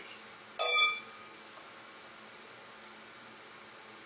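Two stemmed beer glasses clinking once in a toast, about a second in, with a short ringing tone that dies away quickly.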